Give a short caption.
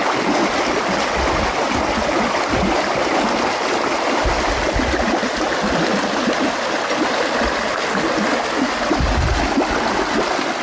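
Spring water rising out of the ground and running over rocks into a shallow stream: a steady babbling rush.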